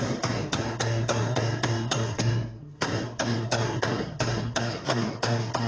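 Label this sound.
hammer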